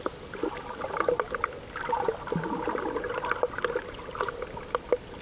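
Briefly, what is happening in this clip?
Muffled underwater sound with many irregular sharp clicks and crackles throughout, over a low watery rumble that swells now and then.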